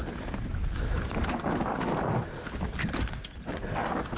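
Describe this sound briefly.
Mountain bike riding fast down a dirt forest singletrack: tyres rolling over dirt, stones and roots, with the bike rattling and knocking sharply over bumps at uneven intervals. Wind rushes on the action camera's microphone.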